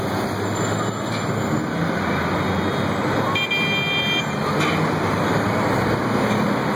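Steady city street traffic noise, with a vehicle horn sounding once, briefly, about three seconds in.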